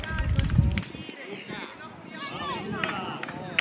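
Distant shouts and calls of young players and onlookers across an outdoor football pitch, with a low rumble on the microphone that stops about a second in and a few short knocks.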